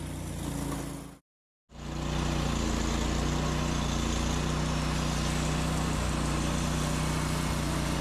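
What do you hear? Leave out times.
Engine of an EZ Boardwalk 40 portable bandsaw mill running steadily under load as its band blade saws through a large white oak log.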